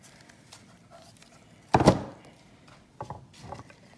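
A wooden painting panel handled on a tabletop: one dull thunk about two seconds in, then a few lighter knocks.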